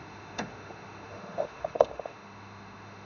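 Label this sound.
car hood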